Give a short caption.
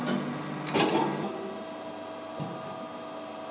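Muratec press brake running.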